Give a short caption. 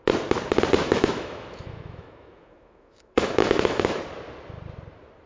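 Aerial fireworks going off in a steady sequence.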